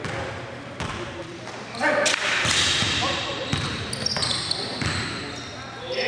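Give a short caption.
A basketball game in a gymnasium: the ball bouncing on the hardwood court and players calling out to each other, echoing in the hall.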